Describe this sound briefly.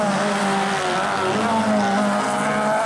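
Small hatchback autocross race cars running on a loose dirt track, engines revving up and falling back again and again as they accelerate, shift and brake through the corners.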